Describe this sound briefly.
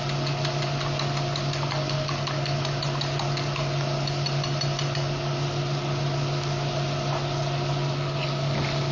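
Fork beating eggs in a plate.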